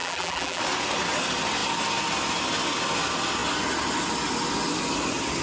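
Large sawmill band saw running steadily while a teak plank is fed through it, an even whirring hiss of blade and wood that eases slightly toward the end.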